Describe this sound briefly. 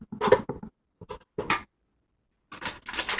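Things being handled at a kitchen counter: a few short clicks and knocks.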